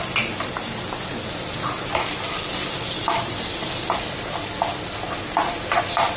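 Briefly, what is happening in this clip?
Chopped garlic sizzling in foaming melted butter in a non-stick frying pan on a low flame: a steady hiss with scattered sharp pops and crackles.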